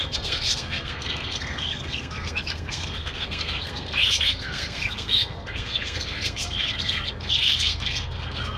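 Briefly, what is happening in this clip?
A flock of budgerigars chattering: many short, high chirps and squawks overlapping without a break.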